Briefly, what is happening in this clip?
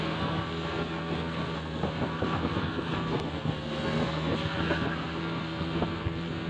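Small speedboat's engine running steadily under way, with water rushing past the hull and wind on the microphone.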